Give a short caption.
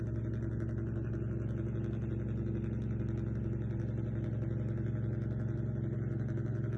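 Steady engine drone of a remote-control boat, running evenly with a fine, rapid pulse.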